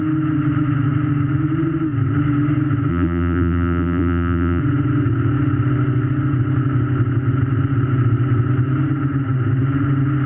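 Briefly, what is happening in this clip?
Electric motors and propellers of a 3D quadcopter, recorded from a camera strapped to its frame: a loud, steady, layered whine as it hovers, the pitch wavering slightly as the motors adjust.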